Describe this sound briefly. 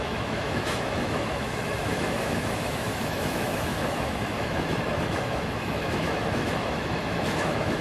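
Locomotive-hauled passenger train rolling past.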